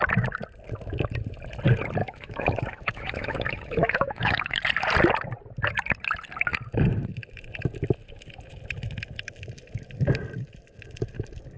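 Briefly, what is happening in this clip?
Water sloshing, gurgling and bubbling around a waterproof action camera during a breath-hold dive, muffled underwater.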